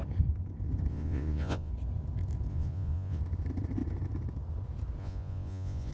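A few sharp clicks of small screws being dropped into a random orbital sander's backing pad and started with a hand screwdriver, over a steady low rumble.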